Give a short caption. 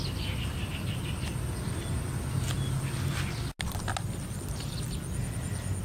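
Outdoor rural ambience: small birds chirping over a steady low rumble.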